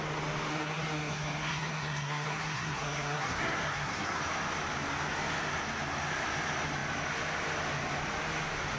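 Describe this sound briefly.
CNG compressor unit running steadily at full noise, a constant low machine hum with a dense mechanical din over it.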